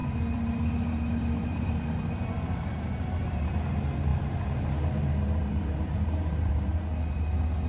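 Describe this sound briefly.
Heavy vehicle engines running with a loud, steady low drone as a wheel loader tows a disabled monster truck across the arena floor.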